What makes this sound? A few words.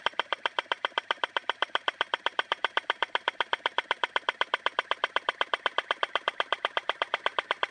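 pneumatic impactor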